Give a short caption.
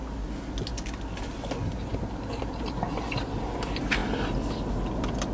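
Close-miked chewing: soft, irregular small clicks and mouth noises over a faint steady low hum.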